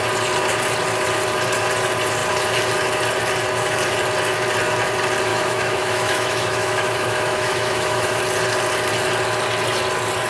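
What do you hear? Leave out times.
Manual lathe running at about 355 RPM while an AMEX indexable-insert spade drill bores deep into solid bar stock under flood coolant. It makes a steady mechanical whine with several held tones over a hiss of coolant spray and cutting.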